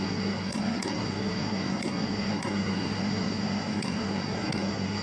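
Computer mouse button clicking six times, short sharp clicks about a second apart, over a steady low electrical hum.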